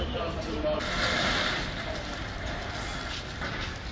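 Outdoor street ambience: a steady low rumble with faint, indistinct voices, and a louder hiss about a second in that lasts around a second.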